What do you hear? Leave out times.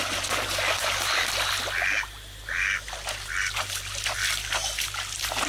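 A duck quacking amid heavy, irregular water splashing as it is chased and grabbed by hand in a shallow stream.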